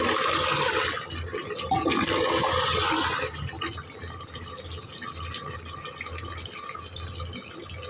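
Mutton with sour yogurt and spices sizzling in an aluminium pot while it is fried down and turned with a wooden spatula. The sizzle comes in two louder surges over the first three and a half seconds as the meat is turned, then settles to a quieter steady sizzle.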